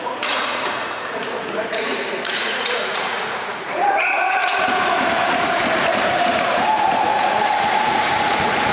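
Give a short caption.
Ball hockey game sounds: indistinct players' voices, with sticks and the ball knocking on the floor and boards.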